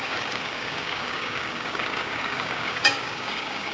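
Saag sizzling in a metal pot as a metal spoon stirs it, its water cooked off. One sharp clink of the spoon on the pot about three seconds in.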